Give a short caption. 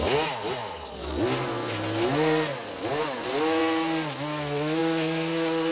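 Small two-stroke petrol engine of a handheld garden power tool, revved up and down in repeated bursts between lower running.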